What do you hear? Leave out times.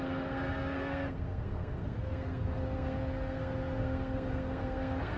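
Jaguar XJS racing V12 engine at full race pace, heard from inside the cockpit.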